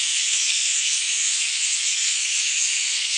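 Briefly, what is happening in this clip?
Steady high-pitched hiss, even in level, with no low sound beneath it.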